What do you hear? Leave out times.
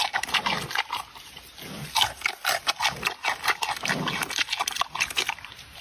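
Giant panda chewing food close to the microphone, a steady rapid run of crunches and bites.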